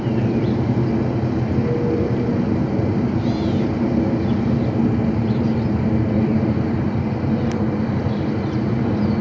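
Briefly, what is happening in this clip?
Steady low rumble of a Boeing 737-800 jet airliner passing high overhead, with birds chirping and calling over it.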